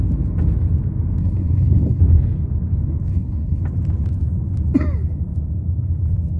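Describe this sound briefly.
Steady low rumble of a car's engine and tyres heard from inside the moving car's cabin.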